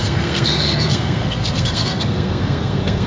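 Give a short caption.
Baby macaque giving a series of short, high-pitched wavering squeals, about five in all, over a steady low background rumble.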